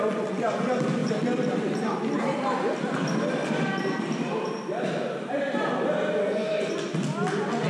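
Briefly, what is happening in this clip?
A basketball dribbled and bouncing on a sports-hall floor, with boys' voices calling and shouting over it, all echoing in the large hall.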